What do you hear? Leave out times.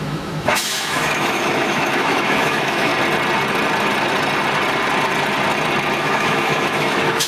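An automatic wire fan-guard edge-trimming machine working in repeated cycles.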